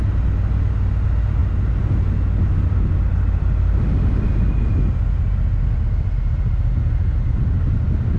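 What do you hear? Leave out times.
Motorcycle riding at a steady cruise: an even, low engine drone mixed with wind noise on the bike-mounted microphone, with no revving or gear-change surges.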